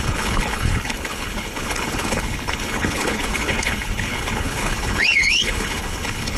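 Specialized Turbo Levo electric mountain bike rolling down a gravel track: steady tyre crunch and rattle, with wind noise on the camera microphone. A brief high, wavering chirp sounds about five seconds in.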